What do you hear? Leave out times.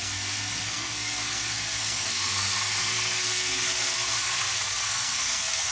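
Running noise of a Baird 16-station transfer press and its vibratory bowl feeder forming 9x19 mm pistol cases: a steady, loud mechanical hiss over a low hum.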